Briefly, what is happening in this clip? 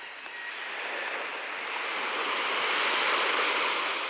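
Small waves breaking and washing up a sandy beach.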